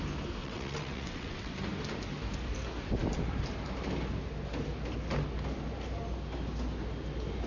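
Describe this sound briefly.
Wet street ambience in the rain: a steady wash of rain and wet-road noise over a low, steady rumble, with a few short knocks.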